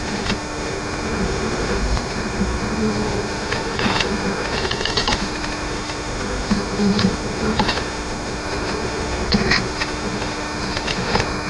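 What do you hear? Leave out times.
Honeybees buzzing steadily around an open hive. Scattered sharp clicks and knocks come from the hive work.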